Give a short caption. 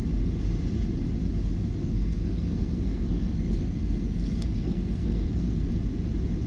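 Steady low rumble of engine and airflow noise inside the cabin of a Boeing 737-900ER on final approach, with its CFM56-7B turbofans throttled back for landing.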